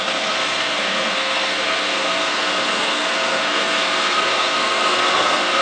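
Small battery motor of a Splashers rotating toy fishing game running, a steady whir with a hum of several even tones from the motor and its plastic gears. It cuts off near the end.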